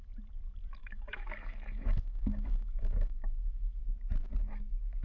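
Water sloshing and splashing against a waterproof action-camera housing held at the waterline as it dips in and out of the water, over a steady low rumble of water moving against the case.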